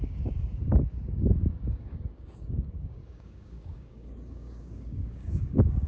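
Wind buffeting the microphone outdoors: a low, uneven rumble with stronger gusts about a second in and again near the end.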